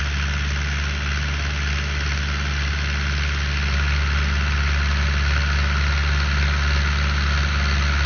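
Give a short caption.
Tractor's diesel engine running steadily under load while pulling a cotton planter.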